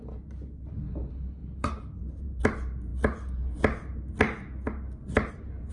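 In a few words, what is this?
knife chopping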